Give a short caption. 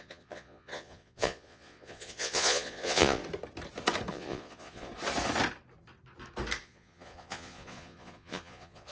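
A Pokémon card collection box being opened by hand: irregular rustling, scraping and tearing of its packaging, with a few louder bursts and clicks.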